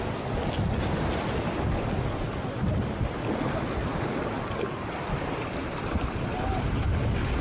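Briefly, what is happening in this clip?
Wind buffeting the microphone in uneven gusts over a steady wash of sea surf.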